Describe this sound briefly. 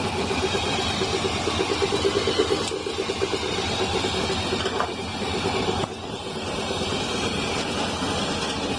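Old 3/4-ton pickup truck's engine running steadily at idle, an engine the owner believes is blown, with oil getting into the radiator.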